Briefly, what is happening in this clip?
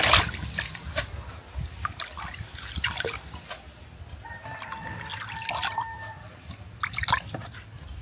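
Water splashing, trickling and dripping as African basil leaves are washed by hand.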